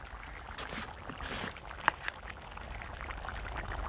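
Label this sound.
boiling curry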